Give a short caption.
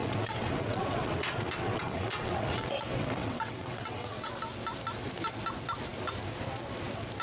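Hotteok frying in oil on a flat-top griddle, with a steady sizzle and a low hum underneath.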